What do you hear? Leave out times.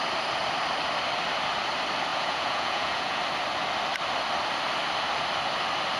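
Garden waterfall pouring over a rock ledge into a pond: a steady rushing of falling water.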